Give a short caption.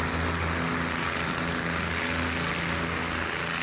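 Hitachi RHN diesel railcar under way, heard from on board: the engine runs with a steady drone over wheel and rail noise.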